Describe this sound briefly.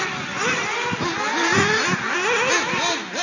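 Several 1/8-scale nitro RC buggy engines revving, their high-pitched whine rising and falling as the buggies race.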